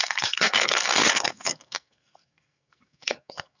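Foil trading-card pack wrapper being torn open and crinkled in the hands: a dense crackling for about a second and a half, then silence, with a few light crinkles near the end.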